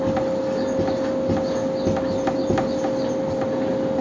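Felt-tip marker squeaking and scratching on a whiteboard in short irregular strokes as words are written, faint, over a steady low hum.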